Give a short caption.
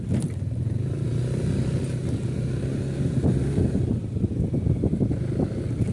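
Motorcycle engine running steadily while riding along, with wind buffeting the microphone.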